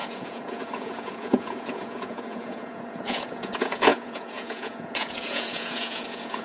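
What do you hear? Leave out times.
Groceries being put away into a refrigerator and freezer: irregular knocks and clicks of packages, bottles and containers set on shelves and against the door, with rustling packaging, over a steady hum.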